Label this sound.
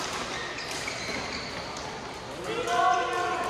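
badminton racket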